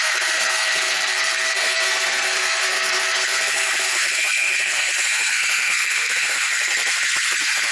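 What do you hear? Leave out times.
Angle grinder spinning up to a steady high whine and cutting into a steel bolt on a go-kart spindle, with the hiss of the disc grinding through the metal.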